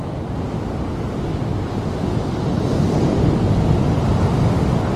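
Ocean surf breaking, with wind noise on the microphone, a steady rush that swells a little louder about halfway through.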